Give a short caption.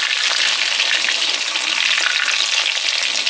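Masala-coated chicken pieces deep-frying in hot oil in a steel pan, a steady sizzle, the pieces fried through and being lifted out with a slotted steel spoon.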